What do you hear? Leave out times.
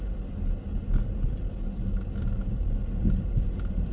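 A car driving, with a steady low rumble of road and engine noise.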